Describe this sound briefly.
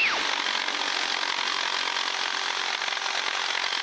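Electric drill with a rotary burr grinding down an aluminium weld on a motorcycle crankcase, tidying the filled oil drain bolt hole.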